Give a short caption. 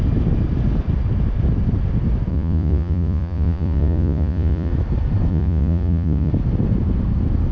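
Wind buffeting the microphone of a car-mounted GoPro while driving: a steady, loud, low rumble.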